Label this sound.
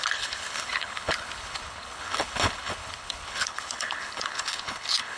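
ticks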